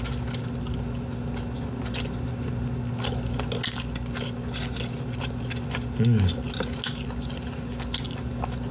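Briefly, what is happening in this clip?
A person chewing and biting into sauced chicken skewers close to the microphone: irregular wet mouth smacks and sharp little clicks, over a steady low hum.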